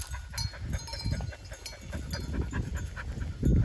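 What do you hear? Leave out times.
Carea sheepdog panting.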